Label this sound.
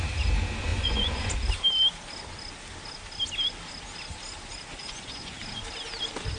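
elephant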